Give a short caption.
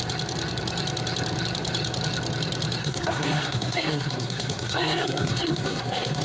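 Electric mixer motor running steadily, beating egg whites for a meringue frosting, with a constant hum.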